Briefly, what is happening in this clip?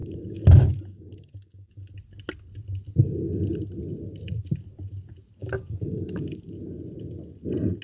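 Muffled underwater sound of a camera moved through shallow seawater: water rushes and sloshes against it in irregular low bursts, with a few sharp knocks.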